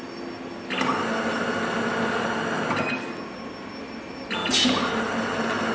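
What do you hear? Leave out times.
Coaxial cable stripping machine running its stripping cycles.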